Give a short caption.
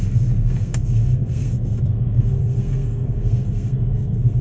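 Steady low rumble of a car driving slowly, road and engine noise heard from inside the cabin.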